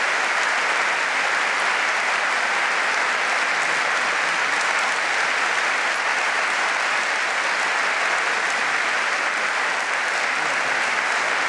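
A large audience applauding steadily, an unbroken clapping that neither builds nor fades.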